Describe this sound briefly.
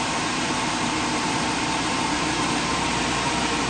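A 2003 Chevy Silverado's 6.0 L V8 running steadily after a cold start, heard from inside the cab as an even whooshing hum. The engine is still warming up in open loop.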